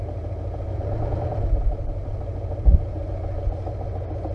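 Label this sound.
truck engine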